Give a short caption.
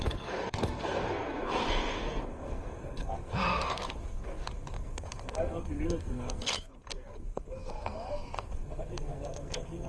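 Pump shotgun being reloaded by hand from its side-saddle shell carrier: a run of sharp clicks and snaps as shells are pushed into the tube magazine, with gunshots going off on the range.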